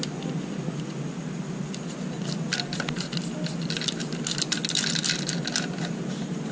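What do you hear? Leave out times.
Light metallic clinks of steel washers and spacers of a crankshaft oil-seal installer tool being handled and slid onto a Vespa crankshaft stub, coming in scattered clusters over a steady low hum.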